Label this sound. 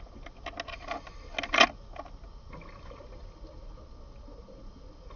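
underwater ambience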